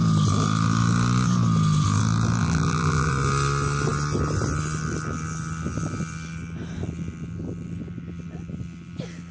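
Small kick-start dirt bike's engine revving up and down as it pulls away, then running steadily while it fades off into the distance over the second half.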